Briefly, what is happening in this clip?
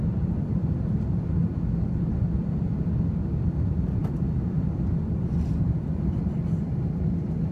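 Steady cabin noise of a jet airliner on its landing approach, heard from a window seat beside the engine.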